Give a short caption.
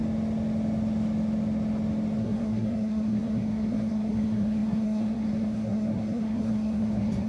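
Steady electrical hum and ventilation noise inside a Kawasaki C151 MRT car standing at a station, holding one constant low tone.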